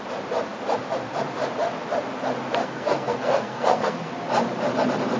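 Paintbrush scrubbing acrylic paint in short, repeated rubbing strokes, about three a second.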